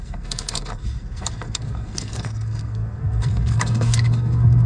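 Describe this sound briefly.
Metal tools and parts clinking and scraping in irregular short clicks.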